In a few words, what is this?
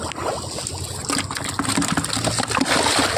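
water splashing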